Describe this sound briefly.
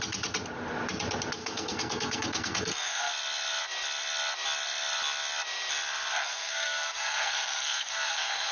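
A bowl gouge cutting into a cracked juniper blank spinning on a wood lathe.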